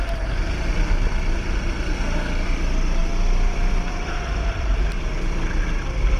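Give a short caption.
Go-kart engine running at speed on a lap, its pitch rising and falling with the throttle through the corners, over a low rumble of wind on the microphone.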